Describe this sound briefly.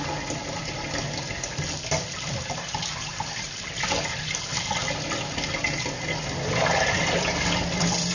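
Kitchen tap running into a sink while a milkfish is rinsed and cleaned under it.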